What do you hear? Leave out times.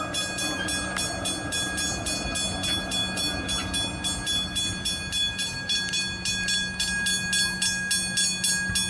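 Level-crossing warning bells ringing rapidly and continuously, a fast even ding with a bright metallic ring, signalling an approaching train.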